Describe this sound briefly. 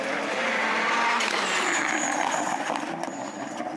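Peugeot 208 rallycross Supercar's turbocharged engine running hard through a loose dirt corner and accelerating away, its pitch rising and falling with the revs.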